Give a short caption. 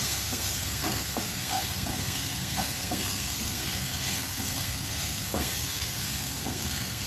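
Chopped garlic and ginger-garlic paste frying in oil in a pan, a steady sizzle, with a wooden spatula stirring and scraping against the pan now and then.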